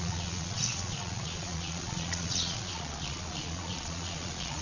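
Small birds chirping in the background: short high falling chirps several times a second, with a louder one every second or two, over a steady low rumble.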